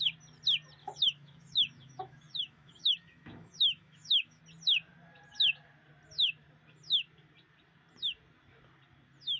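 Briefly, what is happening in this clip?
Domestic chicks peeping continuously.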